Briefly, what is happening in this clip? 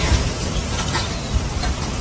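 Light metallic clicks and rattles of a wire bird cage as a goldfinch is put inside.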